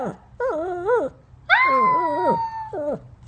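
A small shaggy dog howling: a long high howl that falls away at the very start, a short wavering howl about a second in, then another long high howl that wavers and drops off about three seconds in.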